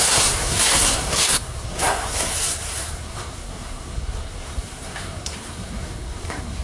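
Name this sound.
footsteps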